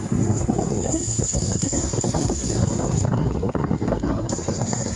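Wind buffeting the phone's microphone, a loud low fluttering rumble, with a faint steady high whine that drops out briefly past the middle.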